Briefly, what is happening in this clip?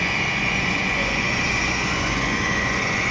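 Diesel engines of road-paving machinery running steadily: an asphalt paver fed by a tipper truck.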